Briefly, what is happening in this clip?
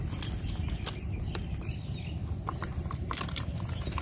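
Freshly caught fish flapping in a plastic crate, making irregular light taps and slaps against the plastic over a steady low rumble.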